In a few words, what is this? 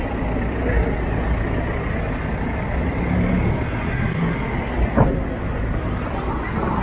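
vehicle engine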